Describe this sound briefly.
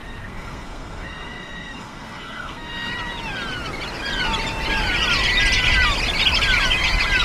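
A flock of shorebirds calling.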